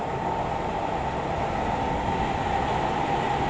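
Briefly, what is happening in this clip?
Kawasaki Heavy Industries C151 metro train running at speed, heard inside a motor car: a strong steady traction-motor whine over the rumble of wheels on rail.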